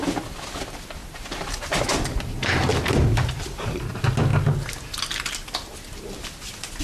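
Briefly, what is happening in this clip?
Sheets of paper and a cardboard folder being handled on a desk: rustling and sliding paper with scattered clicks and a few dull thumps.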